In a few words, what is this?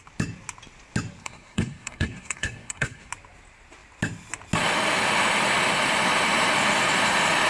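gas torch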